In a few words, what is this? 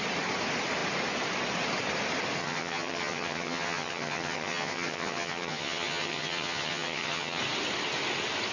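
rain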